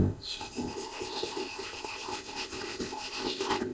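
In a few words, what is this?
brush on paper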